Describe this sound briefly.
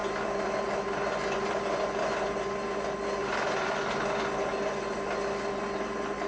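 Bench drill press running, its small twist drill bit cutting slowly into a thick metal block, with a steady motor hum.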